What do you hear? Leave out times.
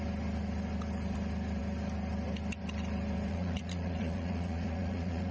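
Car engine running steadily close to the ground, a low even drone with a few faint clicks.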